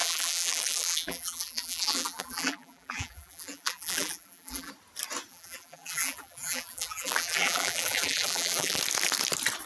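Crisp packet crinkling and rustling, with scattered short crunches and crackles in between and a louder stretch of rustling near the end.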